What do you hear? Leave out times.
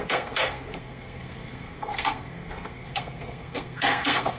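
Irregular sharp clicks and knocks from a lawnmower's folding handle bracket and its plastic locking knob being worked by hand.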